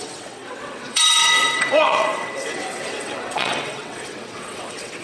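Boxing ring bell struck once about a second in, ringing for about a second to open the round, followed by a short shout and a second, shorter clang about three and a half seconds in, over the chatter of a crowd in a large hall.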